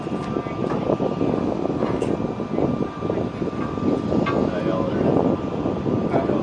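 Flight-line ambience: a steady high whine over a continuous rumble from running aircraft or ground equipment, with indistinct voices and a few light knocks.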